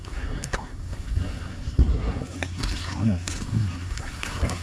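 Low wind rumble on the microphone over light water sloshing around a small boat, with scattered small knocks and one sharper thump about one and a half seconds in.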